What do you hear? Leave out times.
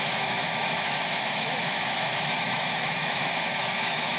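Sikorsky VH-3D Sea King helicopter on the ground with its twin turboshaft engines running and main rotor turning: a loud, steady turbine whine and rotor noise that holds even throughout, mixed with heavy rain.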